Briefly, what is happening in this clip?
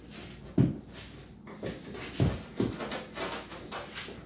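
Scattered clicks and knocks of clamps and wood being handled and fitted, over light rustling.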